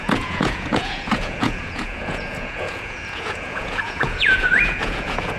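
Fillet knife crunching through a silver perch's rib bones: a run of sharp cracks about three a second, fading after a couple of seconds. About four seconds in, a bird gives one whistled call that drops steeply, then rises.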